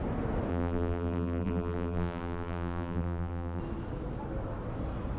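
Steady city street traffic: vehicle engines running on the road, a city bus among them close by.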